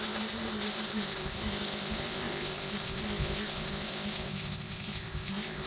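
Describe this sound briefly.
Quadcopter's four electric motors and propellers buzzing in flight, heard from a camera on the craft itself. The hum's pitch wavers slightly throughout, with a thin steady high whine over it.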